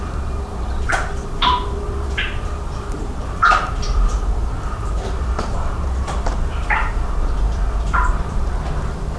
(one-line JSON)
{"title": "Pačkėnai, Lithuania, abandoned building", "date": "2021-03-25 11:45:00", "description": "Now abandoned former cultural centre", "latitude": "55.45", "longitude": "25.61", "altitude": "138", "timezone": "Europe/Vilnius"}